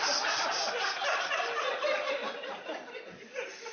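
Studio audience laughing after a joke, the laughter dying away over a few seconds.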